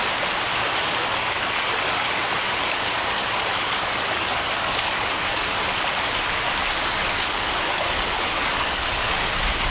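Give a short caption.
Shallow rocky stream running steadily over stones.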